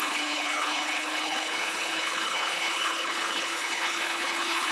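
Anko 300 W electric meat mincer running steadily at full speed, a loud, even motor whine, as it grinds a few more rashers of bacon.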